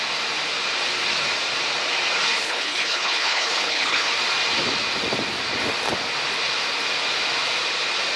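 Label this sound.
jet engine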